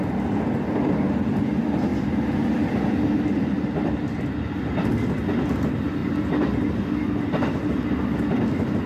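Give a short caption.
Diesel railcar running fast, heard from on board, with repeated clicks of the wheels over rail joints.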